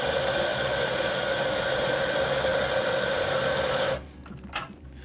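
Electric espresso grinder running steadily with a constant hum while grinding beans into the portafilter, a 16-gram double dose. It stops abruptly about four seconds in, followed by a couple of light knocks.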